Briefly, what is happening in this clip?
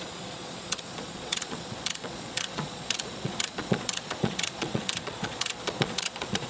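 A 19 mm ratcheting box wrench clicking as it is worked back and forth to tighten a nut.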